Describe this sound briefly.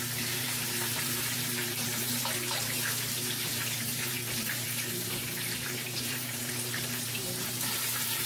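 Chicken fat sizzling steadily in a stovetop pot, over a steady low hum.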